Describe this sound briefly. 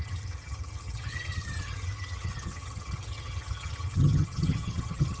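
Sauce poured from a bottle into a steel pot, with a few sharp knocks as the bottle and pot are handled.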